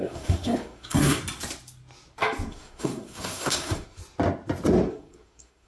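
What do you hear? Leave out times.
Plastic packaging and bubble wrap rustling and crinkling as parts are handled inside a cardboard box, in irregular bursts.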